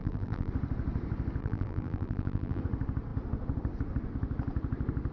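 Honda CB150R's single-cylinder engine running at low revs with a steady, even beat.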